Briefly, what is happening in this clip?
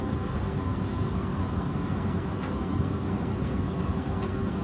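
Steady low background rumble with a faint constant hum, and a few faint ticks.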